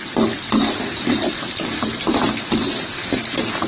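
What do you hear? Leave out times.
Vegetables sizzling as they fry in a steel wok, with irregular knocks and scrapes of a spatula against the pan.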